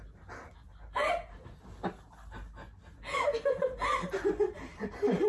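A man laughing while being tickled, with a woman laughing along: a few short, scattered bursts at first, then a run of rapid, loud laughter from about three seconds in.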